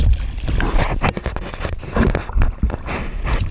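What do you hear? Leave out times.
Kayak paddle strokes splashing and sloshing water right next to the microphone, with frequent irregular knocks and a heavy low rumble throughout.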